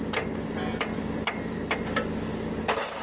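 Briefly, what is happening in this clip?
Hand tools working on metal.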